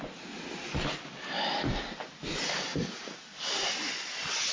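Close handling noises: rustling and a few light knocks, with sniffing and breathing.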